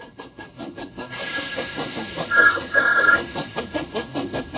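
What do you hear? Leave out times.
Steam locomotive chuffing in an even, quick rhythm with a hiss of steam.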